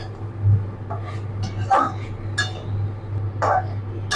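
A spatula scraping and knocking against a wok while stirring chicken pieces, with a handful of short sharp strokes spaced irregularly about half a second to a second apart. A steady low hum runs underneath.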